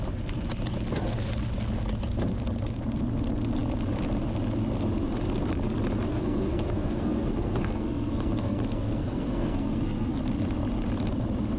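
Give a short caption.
Steady low rumble of wind on the microphone and knobby bike tyres rolling over a dirt forest trail while riding.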